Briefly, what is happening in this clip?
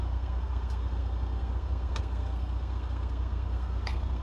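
Steady low rumble of an idling truck engine heard inside the cab, with a few light clicks of a fork against a plate.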